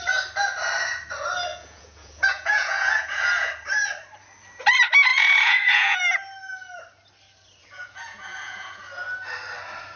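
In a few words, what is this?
rooster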